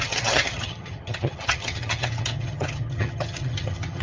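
Plastic snack wrapper crinkling and crackling as it is pulled open by hand, with a low hum underneath that grows stronger about three seconds in.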